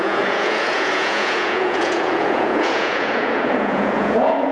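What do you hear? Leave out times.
Car engines and tyre noise from cars passing through a road tunnel, echoing off the tunnel walls, joined in several short edited cuts.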